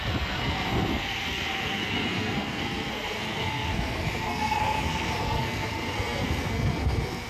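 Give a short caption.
A Greater Anglia Class 720 electric multiple unit passes at speed: a continuous rush of steel wheels on rail, with low thuds from the wheels and a faint steady whine.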